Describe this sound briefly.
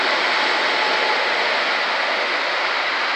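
A Boeing 777-300ER's two GE90-115B turbofan engines at takeoff thrust during the takeoff roll.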